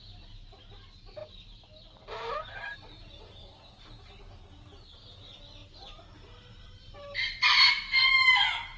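Chickens clucking and calling softly, with a short rising call about two seconds in. Near the end a rooster crows loudly for about a second and a half.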